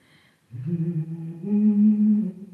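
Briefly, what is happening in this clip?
A woman humming with closed lips.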